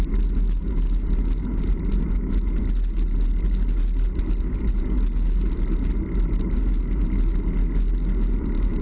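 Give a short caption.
Mountain bike tyres rolling along a coarse gravel trail, with wind on the camera microphone: a loud, steady low rumble throughout.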